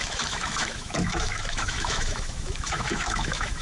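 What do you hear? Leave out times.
Sea water splashing and lapping against the side of a small outrigger canoe, irregular, with a few louder splashes now and then.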